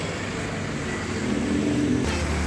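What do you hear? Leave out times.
Road traffic passing close by.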